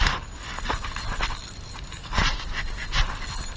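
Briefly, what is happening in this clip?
Spinning reel being cranked while fighting a hooked bass on a bent rod.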